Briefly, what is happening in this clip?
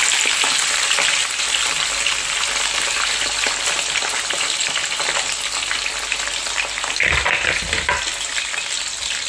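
Raw potato fries sizzling in hot oil in a frying pan, a steady dense hiss.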